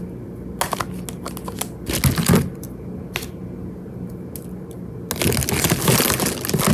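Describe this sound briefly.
Close handling noises of makeup items and packaging: a few sharp clicks.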